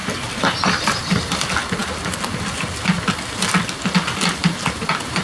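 Quails pecking at a piece of food on wood shavings: quick, irregular light taps and clicks of beaks, with soft low thuds between.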